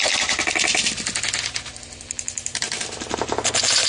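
A rapid, even run of sharp clicks or taps, more than ten a second, strongest in the first second and a half, fading, then picking up again near the end.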